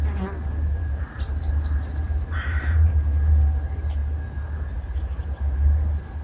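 Outdoor birdsong: small birds chirping and one hoarse caw about two and a half seconds in, over a steady low rumble of wind on the microphone.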